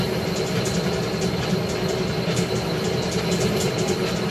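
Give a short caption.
1957 Blackstone 350 automatic washer running steadily with its stainless tub spinning: an even motor and transmission hum with a steady tone in it.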